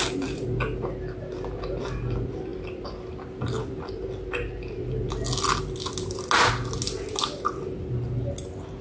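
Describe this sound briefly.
Close-up chewing and biting on a chicken wing: soft wet mouth clicks.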